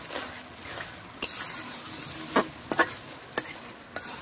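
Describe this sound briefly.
A spatula stirring fried potatoes into a simmering masala in an iron kadai: a steady sizzle of the bubbling gravy, with irregular scrapes and knocks of the spatula against the pan.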